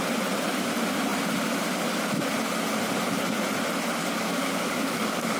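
Steady background hiss, even and unchanging, with a faint tick about two seconds in and another near the end.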